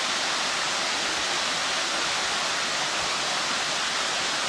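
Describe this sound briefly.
Steady rushing and splashing of a woodland brook's small cascading waterfalls tumbling over mossy rock ledges into a pool.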